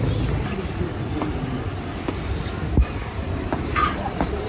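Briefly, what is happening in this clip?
Steady high-pitched chorus of insects (crickets or cicadas).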